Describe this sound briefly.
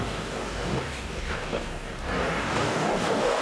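Ford Ranger turbo diesel pickup pulling hard uphill on loose dirt and rock, its wheels spinning and scattering gravel with scattered crunches and clicks.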